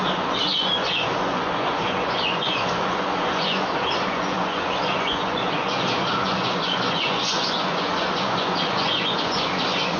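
Small birds chirping in short, scattered calls, with a quick trill-like run midway, over a steady background hiss and a low hum.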